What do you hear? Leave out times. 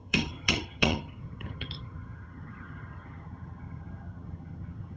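Metal parts and tools being handled while the two-piece vacuum pump pulley is bolted together: scattered small clinks and clicks.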